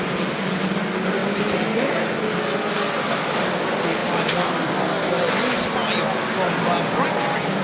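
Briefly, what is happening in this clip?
A pack of saloon stock cars racing together, their engines merging into one steady drone, with a few short sharp clicks over it.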